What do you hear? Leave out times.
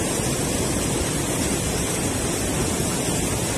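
Steady rushing of river water spilling over a low concrete weir, an even noise with no breaks.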